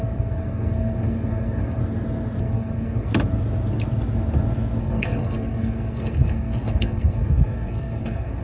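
Glass-bottom tour boat's motor running steadily across the water, a low rumble with a faint hum that fades out near the end. A single sharp knock comes about three seconds in, and a few light clicks follow a couple of seconds later.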